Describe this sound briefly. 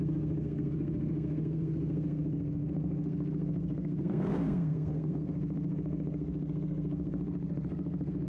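Yamaha R3 321 cc parallel-twin engine is started through an aftermarket slip-on exhaust. It catches at once and settles into a steady idle.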